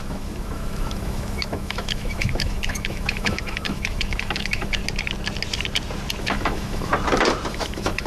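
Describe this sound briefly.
Hand-pumped hydraulic crimper crimping a lug onto a copper battery cable: a quick run of small clicks as the handles are worked, with a few louder clunks.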